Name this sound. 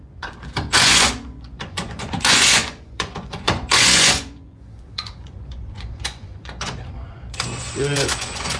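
impact wrench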